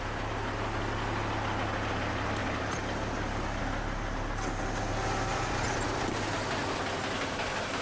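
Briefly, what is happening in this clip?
Tractor diesel engine running.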